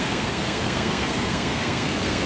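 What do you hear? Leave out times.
Rushing creek water, a steady, even rush of noise with no change.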